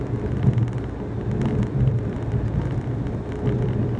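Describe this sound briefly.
Steady rumble of a moving passenger train heard from inside the coach: wheels running on the rails with a constant low hum and scattered light clicks.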